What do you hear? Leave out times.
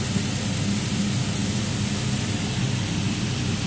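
Steady hiss and hum of cooking on the stovetop, from chicken tocino in a frying pan and a lidded soup pot.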